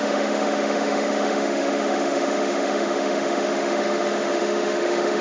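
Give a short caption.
Homemade vibro-drill, two small vibration motors shaking a saucepan pressed against the wall, heard through the wall and closed doors from another room. It makes a steady, harsh hum.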